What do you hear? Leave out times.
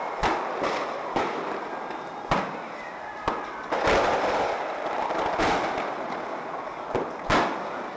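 Fireworks going off nonstop: a continuous crackling din broken by many sharp bangs, several of them louder booms.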